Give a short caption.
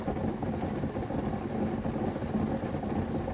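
Heavy rain drumming steadily on a car's roof and windows, heard from inside the cabin.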